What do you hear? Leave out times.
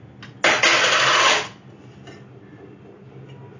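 Hand mixing a crumbly masala stuffing on a steel plate.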